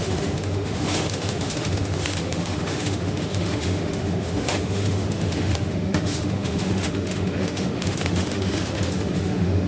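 Packaging crinkling and rustling close to the microphone, with irregular handling clicks and knocks, over a steady low hum.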